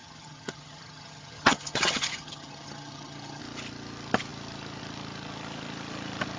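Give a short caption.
An axe splitting firewood on a chopping block.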